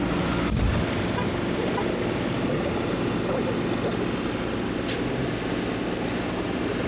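Heavy rotator wrecker's diesel engine running steadily with a constant low hum, with a brief loud thump about half a second in.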